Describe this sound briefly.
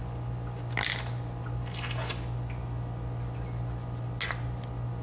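A few sharp clinks and knocks as the glass lid, a plastic basket and copper tongs are handled at a slow-cooker pickle pot used to clean flux off soldered silver.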